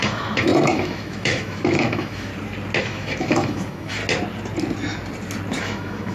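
Light, irregular knocks and taps as chopped tomato pieces are dropped and pushed from a steel plate into the plastic bowl of an electric food chopper.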